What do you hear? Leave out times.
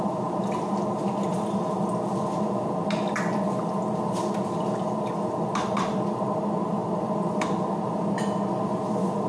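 Range hood exhaust fan running with a steady hum. A few light clicks from a wooden spoon knocking the rim of a metal stockpot while stirring.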